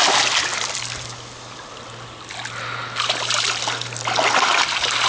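Shallow lake water splashing as a dog leaps and wades through it, loud at the start, dying to a lull, then picking up again with smaller splashes and drips near the end.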